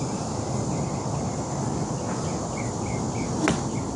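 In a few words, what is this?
golf club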